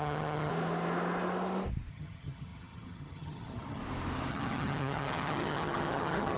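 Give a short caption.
2021 Audi S3 Sportback's turbocharged 2.0 TFSI four-cylinder engine running under hard acceleration, its pitch climbing and dropping back several times.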